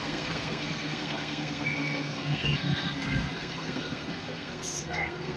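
Inside a Scania L94UB single-deck bus: the diesel engine runs with a steady low hum under a constant background of cabin noise, easing slightly quieter toward the end.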